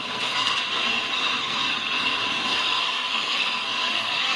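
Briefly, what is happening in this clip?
Sawmill log band saw running and cutting through a salam hardwood log: a steady, loud hiss with a high whine.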